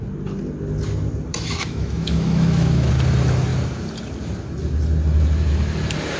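A low rumble that swells twice, with a few light clicks of a metal spoon and fork against the plate.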